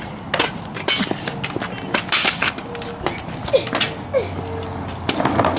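Small hard wheels rolling on a concrete sidewalk, with scattered sharp clacks as they cross the joints, and a louder rolling rumble building near the end.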